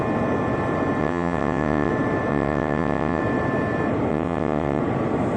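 Steady interior drone of an X73500 diesel railcar standing still, its engine idling, with faint steady whines on top; one of the whines stops about four seconds in.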